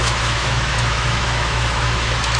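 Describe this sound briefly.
Steady rush of running creek water with a low rumble, broken by a few sharp clicks and scrapes of stones and gravel being moved.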